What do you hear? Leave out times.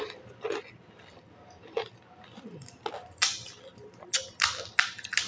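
Crisp fried wheat-flour panipuri shells cracking and crunching as they are broken open, bitten and chewed, in a run of short sharp crunches.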